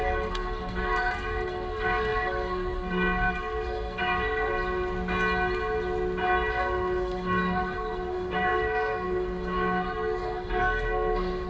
cologne, south, severinskloster, verkehr und tauben - koeln, sued, severinskloster, glocken
mittagsglocken von st. severin, schritte und radfahrer
soundmap nrw - social ambiences - sound in public spaces - in & outdoor nearfield recordings